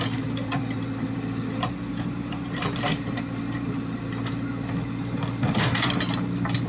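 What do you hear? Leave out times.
Komatsu PC75UU mini excavator's diesel engine running steadily, with scattered clanks and knocks as the steel bucket works soil and stones against the ground and dozer blade.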